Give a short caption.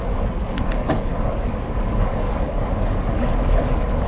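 Steady wind rumble on the microphone with road traffic noise, as heard while cycling.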